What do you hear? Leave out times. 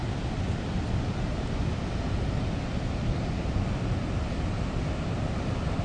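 Steady, even rushing roar of Niagara's Horseshoe Falls: a continuous wash of falling water with no breaks or changes.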